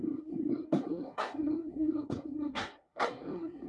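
Solo beatboxing: a sustained low bass tone held by the voice, broken by sharp snare-like hits about every half second. The sound stops briefly about three seconds in, then resumes with a hit.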